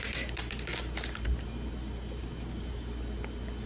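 Plastic cookie wrapper crinkling and crackling as it is handled, a quick run of crisp crackles over about the first second, then only faint room tone.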